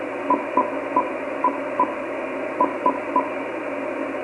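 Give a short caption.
Icom IC-756 Pro III transceiver's receiver hissing with steady band noise, cut off above its SSB filter passband, while short single-pitch key beeps sound in quick clusters as its menus are stepped through.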